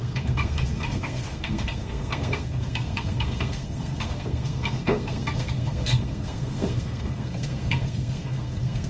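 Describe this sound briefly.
Passenger carriage rolling along the track, heard from inside: a steady rumble with the clicking of wheels over rail joints.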